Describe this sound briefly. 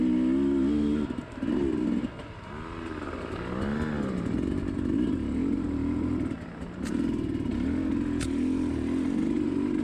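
Dirt bike engine under way, revving up and easing off again and again, its pitch rising and falling with the throttle and dropping briefly a few times.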